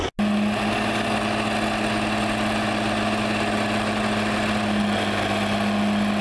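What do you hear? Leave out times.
Zetor 16145 tractor's six-cylinder diesel engine running steadily while pulling a Pöttinger Jumbo 7200 loader wagon.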